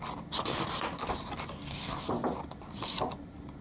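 Pages of a paperback picture book being turned by hand: paper rustling and flicking in several short bursts, loudest about a second in and again near the three-second mark.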